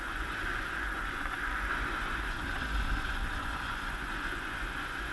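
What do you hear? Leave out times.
Airflow rushing over the camera microphone during a paraglider flight, a steady rumbling wind noise with small gusts.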